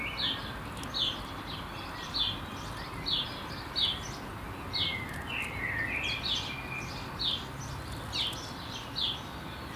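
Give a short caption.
Birdsong.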